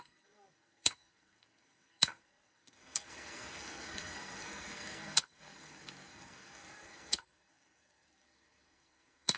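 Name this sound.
hammer and chisel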